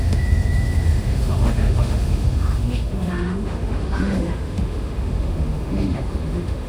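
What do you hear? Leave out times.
Low, steady rumble of tyres and engine heard from inside a car cabin, driving on a wet road in rain with the wipers running.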